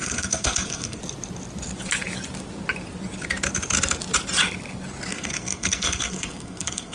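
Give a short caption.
Utility-knife blade shaving thin curls off the face of an old bar of Svoboda factory soap.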